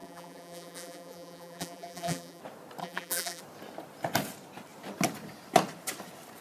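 A football being kicked and dribbled on patio slabs, with scattered irregular thuds of feet on the ball and trainers scuffing the paving; the sharpest knock comes near the end.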